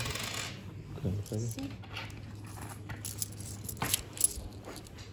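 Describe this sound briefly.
Euro coins clinking as they are tipped out of a wallet and picked over by hand on a desk and in a palm: a scatter of separate sharp clinks.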